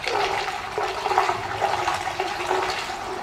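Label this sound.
draining water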